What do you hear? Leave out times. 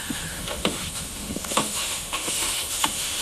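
Cloth wiping and rubbing over a scooter's plastic body and seat, with scattered light knocks and taps against a low steady hum.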